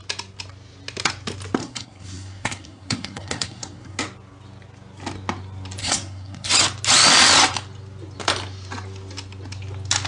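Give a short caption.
Cordless drill-driver with a JIS bit whirring in several short runs as it backs out the screws of a scooter's air-filter cover.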